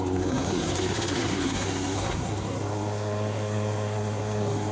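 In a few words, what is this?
chainsaw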